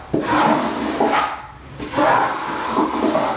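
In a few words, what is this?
taping knife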